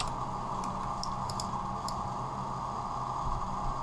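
A few light clicks of a computer mouse and keys, over a steady low hum from the recording setup.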